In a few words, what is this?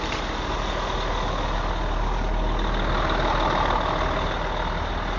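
truck engine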